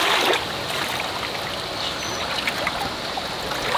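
A brief splash as a net holding a koi is dipped into a water-filled plastic stock tank, then steady running, trickling water in the tank.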